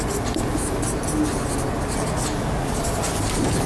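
Marker pen writing on a whiteboard: faint scratching strokes, with a small tap about half a second in.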